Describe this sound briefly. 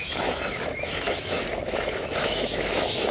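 Hands rubbing and stirring wet gol mushrooms in a wicker basket, a steady run of small scrapes, rattles and squelches as they are washed, with birds chirping.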